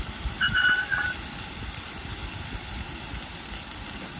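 Flat iron steaks frying in bacon grease in a hot skillet on a propane camp stove: a steady sizzle. A short high chirp sounds about a second in.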